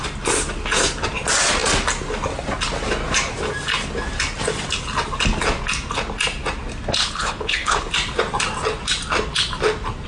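Close-up chewing and mouth sounds of a man eating: wet, irregular smacking clicks, several a second, with a louder noisy burst about a second in.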